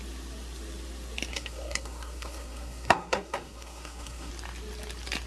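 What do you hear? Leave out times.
Diced onion sizzling in butter in a nonstick frying pan.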